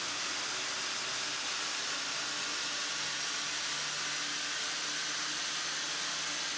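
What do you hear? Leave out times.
Chiptuned Audi 1.9 TDI four-cylinder turbodiesel running under load on a chassis dynamometer.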